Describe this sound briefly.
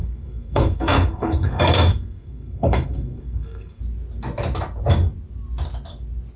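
Metal clanks and clinks as a drill chuck and tools are handled and fitted at a drill press spindle: several separate knocks.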